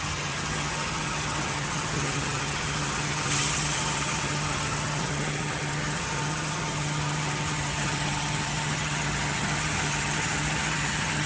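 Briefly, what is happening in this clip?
Diesel engine of a concrete pump running steadily while it pumps concrete through the hose.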